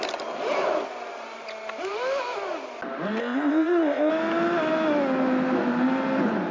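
Road and engine noise inside a moving Ford's cabin. About three seconds in, a voice hums a wordless tune that glides up and down for a few seconds.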